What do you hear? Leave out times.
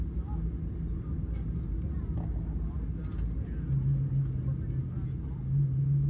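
Boeing 737-800 cabin noise while taxiing: a steady low rumble from the jet engines at taxi power.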